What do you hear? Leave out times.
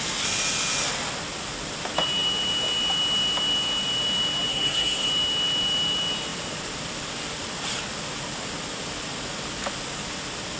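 A cordless drill driving a screw into a solid-wood chair frame.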